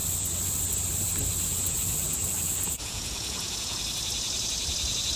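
Steady, high-pitched chorus of summer insects buzzing in the trees, with a faint low hum underneath. About halfway through the sound changes abruptly to a lower, pulsing insect chorus.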